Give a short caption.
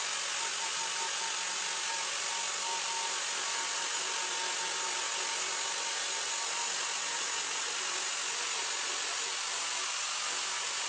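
Handheld angle grinder running steadily with a high whine, its disc grinding old paint off the sheet-metal panel of an air-conditioner condenser.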